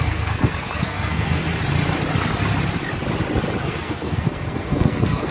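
Motor scooter engine running at low speed, a steady low hum with wind noise on the microphone.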